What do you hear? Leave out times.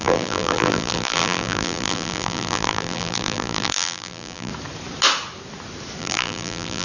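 Hard plastic phone case being handled: scattered small clicks and rubbing.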